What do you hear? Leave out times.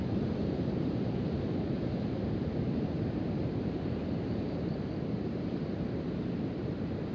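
Steady wash of ocean surf mixed with wind noise on the microphone, a low, even rushing sound.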